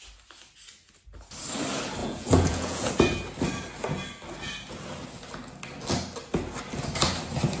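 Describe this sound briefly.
Unboxing a cardboard IKEA flat-pack furniture box by hand: irregular thuds and knocks of cardboard and parts.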